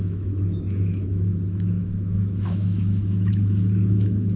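A boat's motor running with a steady low hum. A brief rushing noise sounds a little past the middle.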